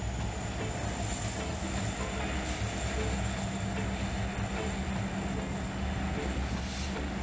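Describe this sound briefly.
Diesel locomotives of a CN freight train passing close below, their engines running with a steady low hum, with a constant high whine above it.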